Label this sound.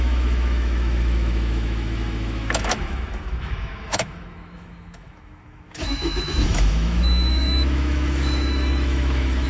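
car engine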